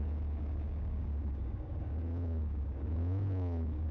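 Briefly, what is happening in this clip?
Caterham Superlight's engine heard from its open cockpit at track speed, the revs dipping and rising again at several gear changes. A heavy low rumble lies under it throughout.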